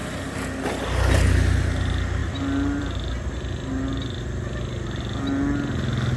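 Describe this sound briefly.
Frogs or toads calling in a wetland chorus.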